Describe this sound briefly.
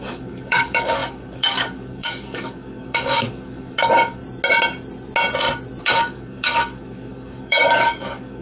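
A kitchen utensil clinking and scraping against a pot as soft cooked apples are scooped into a plastic food processor bowl. The knocks ring briefly.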